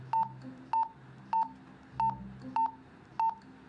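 Motorola RMU2080D two-way radio giving a short keypad beep at each press of its B button: six beeps about 0.6 s apart, each press stepping the channel's code value up by one in programming mode.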